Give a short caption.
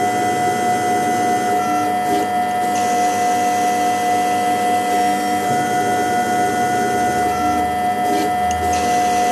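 CNC-converted Optimum 180x300 mini lathe running a threading cycle: a steady hum and whine from the turning spindle, with the stepper motors buzzing in tones that step up and down as the axes move.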